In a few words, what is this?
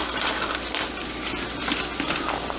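food handling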